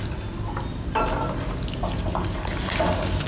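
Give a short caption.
A baby macaque biting and chewing a fresh lotus seed pod.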